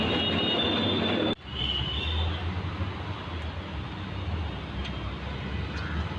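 Busy street noise: a loud, steady traffic rush with some high squeals, cut off abruptly about a second in and followed by a quieter, steady background with a low rumble.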